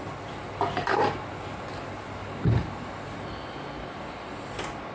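Brief kitchen clatter of a ladle and a frying pan as crêpe batter is poured in: a short cluster of sharp clacks about a second in and a dull thump near the middle, over a faint steady background.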